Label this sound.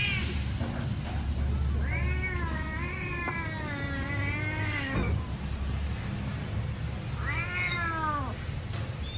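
cat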